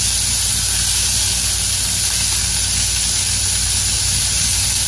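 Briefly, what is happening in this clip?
Asparagus sizzling in butter and oil in a cast-iron skillet over medium-high heat, searing: a steady frying hiss.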